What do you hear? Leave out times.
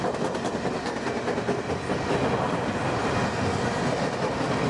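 Freight cars of a long coal train rolling past, with a steady rumble and a constant run of clicks from the steel wheels passing over the rails.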